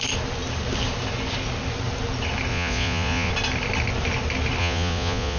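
A dog and a pet groundhog play-wrestling on carpet: faint scuffling, rustling and small clicks of fur, paws and mouths, with one sharp tick near the end.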